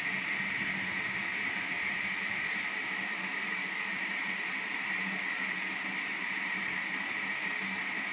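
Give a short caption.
Large horizontal band sawmill running steadily as its blade cuts lengthwise through a big log on the carriage, a continuous high-pitched mechanical sound.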